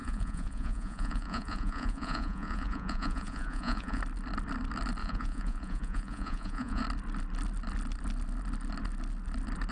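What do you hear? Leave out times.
Wind buffeting the microphone of a camera mounted on a road bike's handlebars, mixed with tyre and road rumble as the bike rolls along: a loud, steady rumble.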